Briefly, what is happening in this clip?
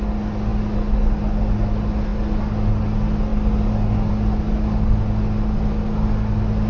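1973 VW Devon camper van's air-cooled flat-four engine running at a steady cruise, with a constant low hum and road rumble.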